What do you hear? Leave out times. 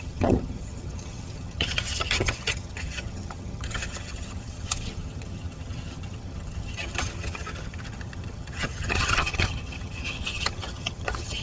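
Cardstock being handled, with soft, intermittent scratching and rustling of card as a small paper tab is glued and pressed into place.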